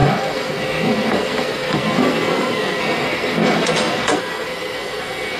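A few sharp metallic knocks and clicks as hands handle the underfloor electrical switchgear of a W class tram, the loudest one just after the start and another about three and a half seconds in.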